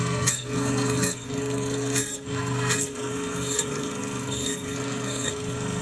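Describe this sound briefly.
Meat band saw running with a steady motor hum.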